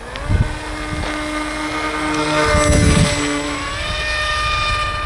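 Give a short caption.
An RC plane's 2200kv brushless outrunner electric motor and propeller whining overhead.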